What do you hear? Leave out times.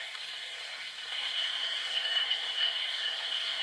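Shortwave reception from a homebuilt slug-tuned receiver with no automatic fading compensation: a distant station's signal in hiss and static.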